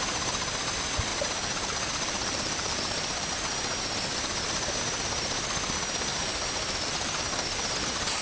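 A T8 Mini CNC's spindle cuts the copper layer of a PCB blank with a fine V-bit engraver, engraving isolation traces. It makes a steady high whine over an even hiss, with a brief louder moment near the end.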